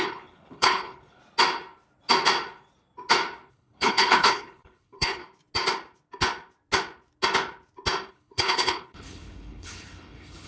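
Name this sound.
hammer and drill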